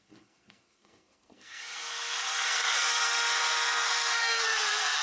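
Compact trim router starting up and running steadily at speed, routing a recess in plywood. It is nearly silent at first, then comes up to speed about one and a half seconds in, and its pitch dips slightly near the end.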